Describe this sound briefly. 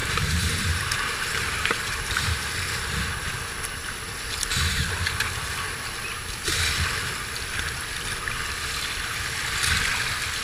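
Rushing whitewater of a river rapid heard from a kayak.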